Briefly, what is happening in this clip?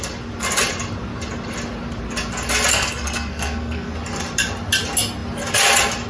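Metallic clanks and rattles of an aluminium ladder, used as the guide rail for an Alaskan chainsaw mill, being loosened and lifted off the log after the first cut.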